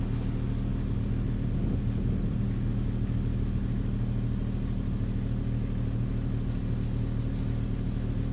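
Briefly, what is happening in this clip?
Kubota U27-4 mini excavator's diesel engine running steadily under work load as the boom and bucket are worked.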